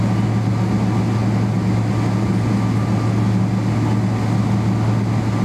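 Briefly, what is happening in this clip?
Steady cabin drone of a Boeing 777-300ER taxiing at low speed with its GE90-115B engines at idle: a low hum with a faint steady whine above it.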